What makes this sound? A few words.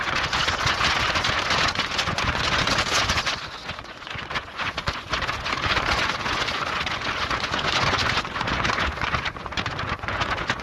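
wind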